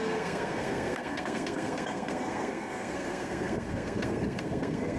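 Passenger cars of a ride-on miniature railway rolling past, the wheels rumbling and clicking on the track.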